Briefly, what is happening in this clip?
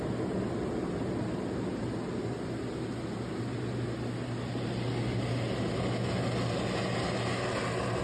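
HydroMassage water-jet bed running at pressure 7, speed 3: a steady pump hum with water jets swishing under the mattress.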